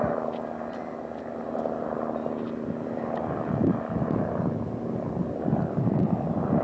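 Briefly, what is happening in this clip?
Approaching MBB Bo 105 (Bölkow) helicopter heard from a distance, a steady drone of rotor and turbines that swells and fades irregularly.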